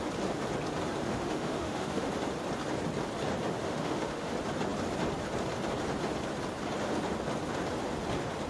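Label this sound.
rain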